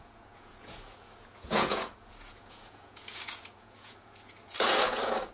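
Quick-disconnect prop guards for a DJI Phantom 2 being handled and fitted into a foam-lined hard case: three short rustling clatters, the loudest near the end.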